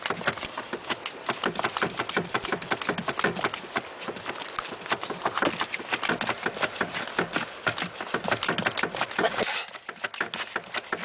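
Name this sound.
flip-flops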